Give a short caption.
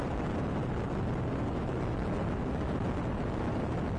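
Heavy wind rush over the microphone of a TVS Apache RTR 160 2V motorcycle riding at about 90 to 100 km/h, with its single-cylinder engine running steadily at high revs underneath.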